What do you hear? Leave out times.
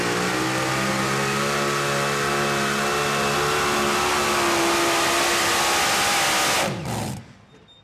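Pulling vehicle's engine running loud at high revs, its pitch creeping slightly upward.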